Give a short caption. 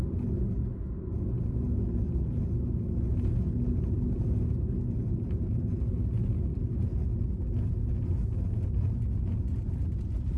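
Car driving on a paved road.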